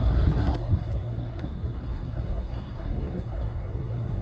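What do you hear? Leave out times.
An engine running with a low, steady rumble.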